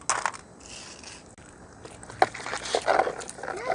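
Dry walnut shells cracking and crunching as they are broken apart: one sharp crack near the start, then a run of crackly crunching in the second half.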